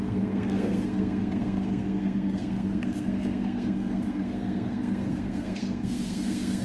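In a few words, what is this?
machine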